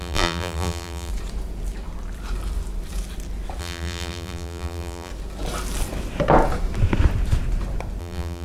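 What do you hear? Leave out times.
Raw rack of pork spare ribs handled on a cutting board.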